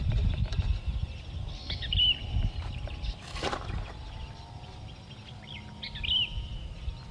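Outdoor ambience: small birds chirping now and then in short calls, over an uneven low rumble, with one brief hiss about halfway through.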